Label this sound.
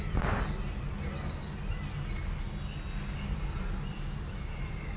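bird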